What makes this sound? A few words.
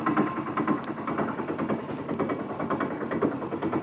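engine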